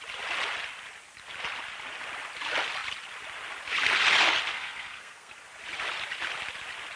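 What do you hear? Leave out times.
Small waves washing over rocks at the water's edge.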